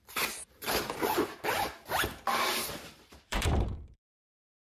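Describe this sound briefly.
Backpack zipper pulled in a series of short zipping strokes.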